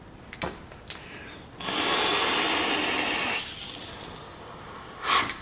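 Vape hit on a Digiflavor Pilgrim GTA/RDTA rebuildable atomizer: a couple of small clicks as the airflow ring is turned slightly closed, then a steady airy hiss of air drawn through the airflow slots for about two seconds, and a short breathy puff near the end.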